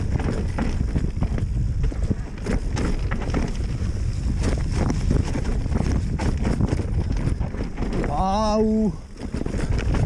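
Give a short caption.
Wind buffeting the microphone of a camera riding on a mountain bike, over the rumble and rattle of the bike descending a rough dirt trail.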